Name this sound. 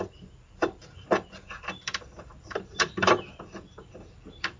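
washing machine parts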